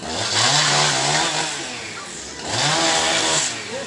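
Chainsaw revved twice. Each rev rises in pitch and holds for about a second before dropping back.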